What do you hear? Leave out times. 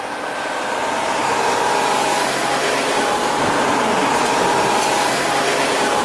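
A car driving along a road: steady engine and tyre noise from a BMW 3 Series estate.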